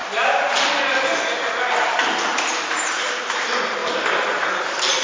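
Table tennis balls clicking repeatedly off the table and paddles, with people talking in the background.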